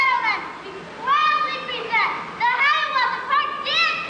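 Children's high-pitched voices calling out: about four drawn-out shouts, each falling in pitch at its end.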